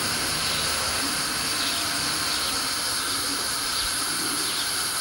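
Gas stove burner hissing steadily under a frying pan while the oil in it heats.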